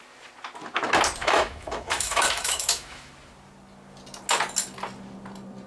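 A sharp click, then two bouts of clattering and rustling handling noise, the first longer and louder; a low steady hum comes in near the end.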